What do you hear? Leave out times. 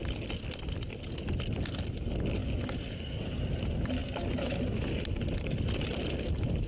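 Mountain bike riding fast down a dirt trail: steady wind noise on the microphone and tyre rumble, with frequent sharp knocks and rattles from the bike over bumps.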